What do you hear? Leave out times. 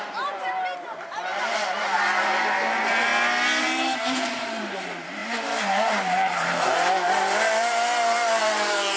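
Rally cars on a tarmac stage driven hard, engines revving up and dropping through gear changes, with tyre squeal. It comes as several separate passes, broken by abrupt cuts.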